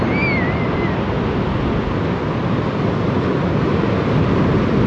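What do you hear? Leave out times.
Surf breaking on a sandy beach: a steady wash of waves.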